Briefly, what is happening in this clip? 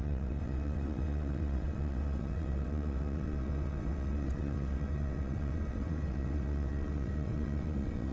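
Boeing 737-800's CFM56-7B turbofan engines running at a steady setting, heard inside the cabin by the wing: a heavy low rumble with several constant whining tones over it, no change in pitch or level.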